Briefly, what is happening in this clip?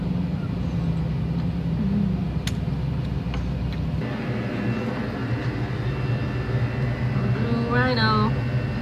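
Hot chocolate dispenser's mixing motor running as it fills a paper cup.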